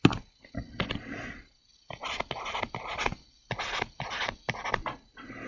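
Stylus writing on a tablet screen: a sharp tap, then a run of faint short scratchy strokes and clicks, with a soft hiss near the end.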